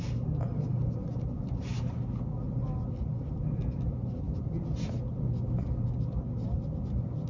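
Pen writing on paper: faint, scratchy strokes at irregular intervals over a steady low room hum, with a sharp tap near the end.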